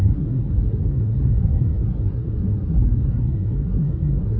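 Steady low rumble of a car driving along, heard from inside the cabin.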